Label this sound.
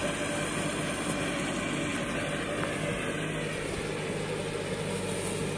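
tractor engine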